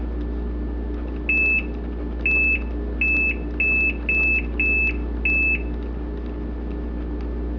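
Haier HLP21N portable washing machine's control panel beeping seven times, one short high beep per press of the cycle button as the selection steps through its settings.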